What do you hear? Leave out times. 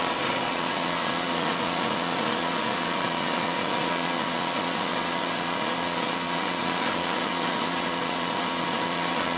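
CNC mill spindle turning a twist drill bit in a hole in a plywood board: a steady motor whine made of many held tones.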